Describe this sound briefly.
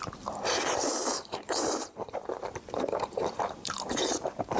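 Close-miked eating of seafood jjajangmyeon noodles: continuous wet chewing and small mouth clicks.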